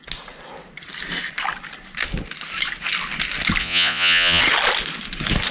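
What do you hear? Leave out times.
Water sloshing and splashing around a small boat, in two spells, with three sharp knocks in between.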